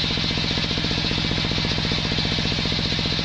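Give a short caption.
Large table circular saw ripping sengon wood, a steady high cutting hiss over the saw's engine running evenly underneath.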